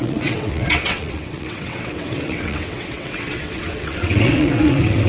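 Gulab jamun balls deep-frying in a large pan of hot oil, with a steady sizzle and a few sharp clicks about a second in. A louder low rumble joins from about four seconds in.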